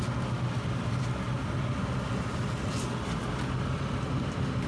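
Boat's outboard motor running steadily at trolling speed, a low hum with wind and water noise over it, and a couple of faint clicks.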